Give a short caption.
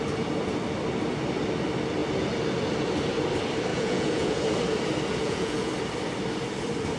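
Alstom X'trapolis electric multiple unit pulling away.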